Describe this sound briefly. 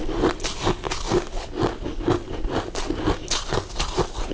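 Blue ice being bitten and chewed close to the microphone, a dense, rapid crunching and crackling.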